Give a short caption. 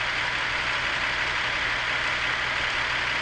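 A heavy engine idling steadily under a continuous rushing hiss of wildfire burning through brush and trees.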